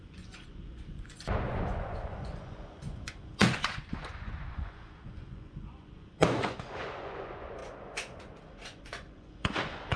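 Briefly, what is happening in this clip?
Gunfire on a shooting range: sharp shots at irregular intervals, many faint and a few loud.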